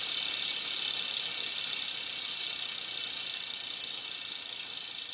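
A steady high hiss that slowly fades, then flutters and breaks up near the end.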